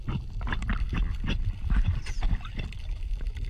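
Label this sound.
underwater water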